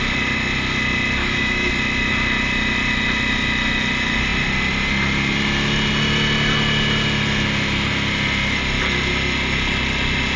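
Suzuki V-Strom's V-twin engine running at cruising speed on a moving motorcycle, mixed with steady wind and road noise; the engine note rises a little around the middle.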